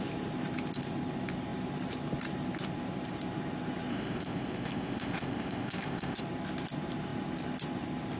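Small metal parts of a miniature 1:3 scale 1911 pistol keychain clicking and scraping as it is handled and reassembled, the slide and spring being worked onto the frame. Scattered light clicks, with a quick run of sharper clicks about five and a half to seven and a half seconds in.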